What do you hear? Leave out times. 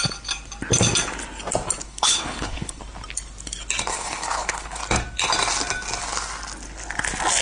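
Close-miked eating sounds: crisp crunching bites and chewing of crumb-coated fried food, in irregular bursts.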